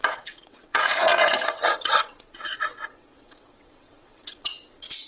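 Metal spoon and fork scraping and clinking on a plate, scooping up the last grains of rice. A couple of clicks, then a dense scrape lasting about a second, then scattered lighter clinks and scrapes.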